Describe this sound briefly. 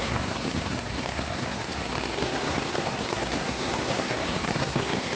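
Heavy rain falling steadily onto a flooded yard.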